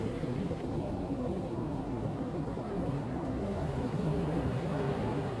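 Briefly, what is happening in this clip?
Steady rushing noise like ocean surf, swelling and easing gently.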